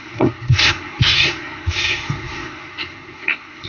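Short scratchy rubbing strokes on paper, about four in quick succession in the first two and a half seconds, then fainter touches.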